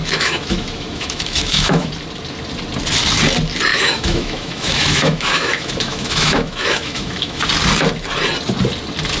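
Kitchen knife cutting through a head of cabbage on a wooden cutting board: a crisp crunch through the leaves between sharp knocks of the blade on the board, about one every second and a half.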